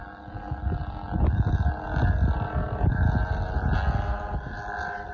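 Drone of a 25% scale Beechcraft Starship radio-controlled model aircraft flying overhead, a steady tone with several pitches that drifts slightly. Gusts of wind buffet the microphone, loudest around the middle.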